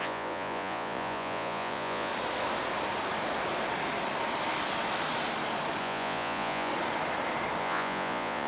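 Steady street traffic noise: cars driving past close by with an even tyre hiss, and a couple of sharp ticks near the end.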